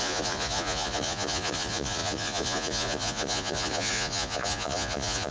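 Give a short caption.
Hand saw cutting into a tree trunk near its base: a steady, fast run of rasping back-and-forth strokes through the wood.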